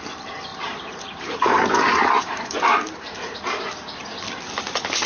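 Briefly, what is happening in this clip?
Dog barking.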